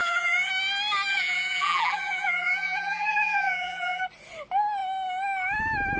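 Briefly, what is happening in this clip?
A child's voice holding a long, high-pitched wavering note, like a drawn-out squeal.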